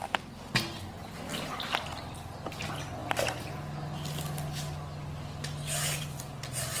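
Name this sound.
vegetable peeler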